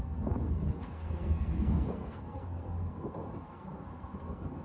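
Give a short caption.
Road noise from a 2022 Moke Electric driving over brick pavers: tyres rumbling and the open body rattling, with no engine sound.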